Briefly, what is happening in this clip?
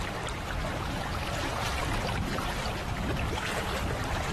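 Small sea waves lapping and sloshing against algae-covered rocks at the water's edge, the wash rising and easing gently with a few faint splashes.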